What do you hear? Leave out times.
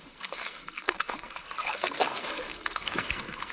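Water splashing and sloshing as a hooked crucian carp is brought to the surface and landed.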